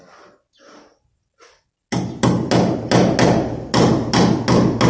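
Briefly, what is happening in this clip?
Steel claw hammer driving a small nail at the top of an aluminium window frame.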